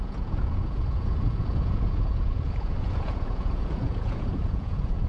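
Steady low rumble of a small open boat's motor running at sea, with water noise around the hull.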